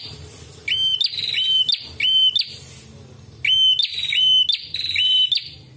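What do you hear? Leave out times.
Tailorbird (prenjak) singing loudly.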